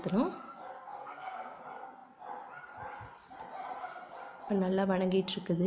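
A dog making long, drawn-out calls whose pitch holds and then slides up and down: one call trails off at the start and another begins near the end.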